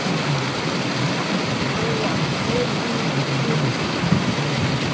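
Steady rushing hiss of splashing water from a pond aerator jet, holding an even level throughout.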